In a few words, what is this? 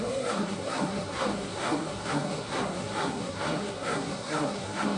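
washing machine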